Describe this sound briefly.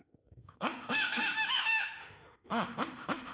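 Rubber chicken toy squeezed, giving a loud warbling squawk.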